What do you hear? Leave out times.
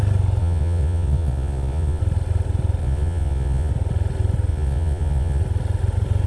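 Steady low rumble of a moving vehicle on the descent, picked up by a camera mounted on it.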